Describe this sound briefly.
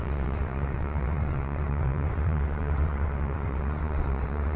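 Steady low rumble of outdoor city background noise, with no distinct events.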